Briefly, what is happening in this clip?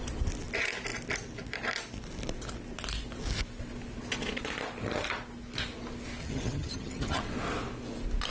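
Hard plastic Lego Technic pieces clicking and clattering, picked up, handled and fitted together on a table, in scattered irregular clicks with a few short bursts of rattling.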